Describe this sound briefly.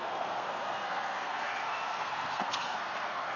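Tennis rally.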